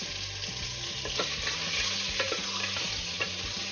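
Chicken drumsticks sizzling in hot oil in a stainless steel pressure cooker, stirred with a wooden spatula that scrapes and knocks against the pot several times.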